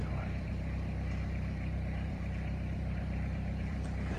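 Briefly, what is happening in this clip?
A steady low hum throughout.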